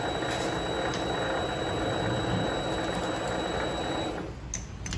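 Vevor MX 400 mini lathe running steadily with a thin high whine, then switched off about four seconds in so the running noise stops, followed by a few light clicks.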